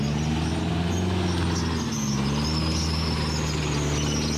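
Off-road 4x4 engine revving under load as it climbs a slippery mud track, its pitch rising and falling slowly, with a steady high-pitched whine over it.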